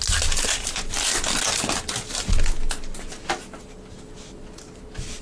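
Foil wrapper of a trading-card pack crinkling as it is torn open by hand, with a dull knock about two and a half seconds in, then lighter rustling.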